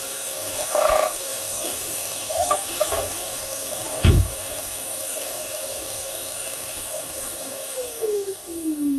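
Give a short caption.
Vacuum cleaner running with a steady hiss and whine.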